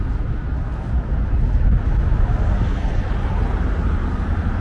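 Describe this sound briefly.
Outdoor city background: a steady low rumble.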